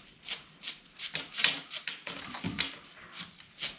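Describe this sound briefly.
Handling noise from a caravan blind's plastic rail and cover being slid and fitted together by hand: irregular clicks, rubs and scrapes of plastic and aluminium, a few of them louder.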